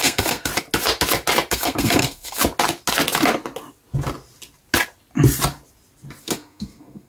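A tarot deck shuffled by hand: a quick run of card snaps for about four seconds. Then a few separate clicks and slaps as cards are drawn and laid down on a wooden table.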